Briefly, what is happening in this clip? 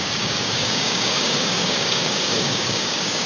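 Small waves breaking and washing onto a sandy lake shore.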